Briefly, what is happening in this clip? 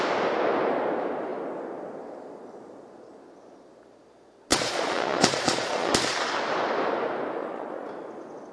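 Rifle gunfire: four rapid strings of semi-automatic shots.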